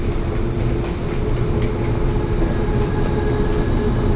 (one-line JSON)
{"title": "Taipei Main Station, Taiwan - in the station platform", "date": "2017-03-01 06:45:00", "description": "in the station platform, The train travels", "latitude": "25.05", "longitude": "121.52", "altitude": "19", "timezone": "Asia/Taipei"}